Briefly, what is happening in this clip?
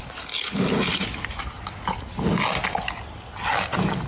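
Giant panda chewing bamboo: an irregular run of crunches and sharp splintering cracks as the woody stalks are bitten and ground, with soft low thuds of chewing between them.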